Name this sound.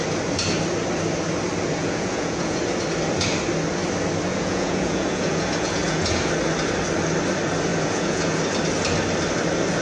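veneer peeling machine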